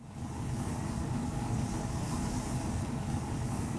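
Burger patties sizzling steadily on a flat-top griddle, a continuous bright hiss over a low mechanical hum, fading in from silence at the very start.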